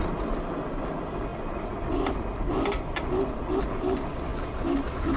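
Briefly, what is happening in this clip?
Yugen RX11 electric scooter riding along.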